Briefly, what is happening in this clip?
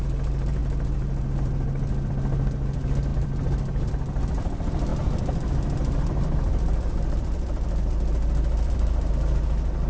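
Helicopter engine and rotor running steadily, heard loud and close as if from on board.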